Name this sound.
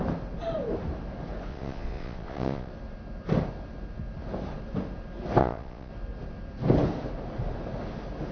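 bean bag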